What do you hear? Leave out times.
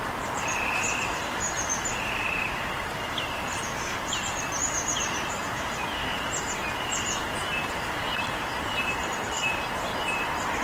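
Small birds calling over a faint steady background hiss.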